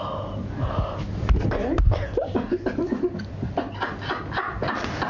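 A man's wordless vocal sounds, strained groans, panting breaths and short breathy half-laughs, from the pain of tending an opened blister on the sole of his foot.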